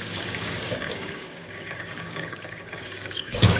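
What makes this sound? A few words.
water tap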